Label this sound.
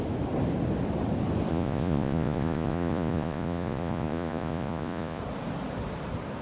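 ocean waves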